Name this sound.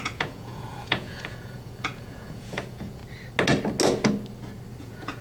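hand tool work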